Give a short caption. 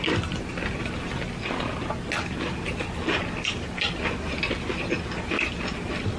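Close-miked chewing and crunching of fried breaded pork cutlet, in irregular short bursts with scattered sharp clicks.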